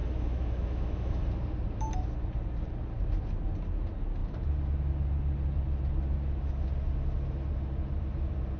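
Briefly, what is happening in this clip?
Steady engine and tyre drone of a car cruising on a motorway, heard from inside the cabin.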